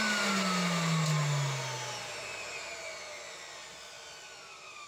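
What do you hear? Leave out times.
Numatic WV370 wet-and-dry vacuum cleaner switched off.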